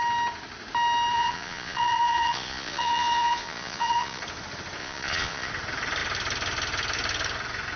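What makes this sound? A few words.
level crossing buzzer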